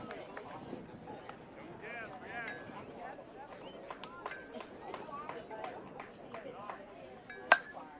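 Scattered voices of players and spectators calling across a ball field, then near the end a single sharp crack as a baseball bat hits the pitched ball.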